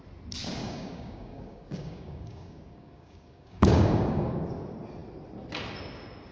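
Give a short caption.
Thuds and slaps from a Changquan (Long Fist) wushu routine: feet stamping and landing on a carpeted gym floor and hands striking, about seven sharp hits.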